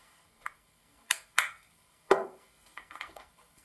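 A small metal camera lens and its cap being handled and set down on a wooden table: two sharp clicks about a second in, then a heavier knock a moment later, followed by soft rustling.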